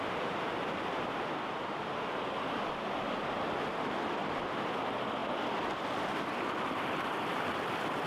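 Steady rush of whitewater on the South Fork Snoqualmie River as it cascades over and around boulders below Twin Falls, an even noise with no breaks.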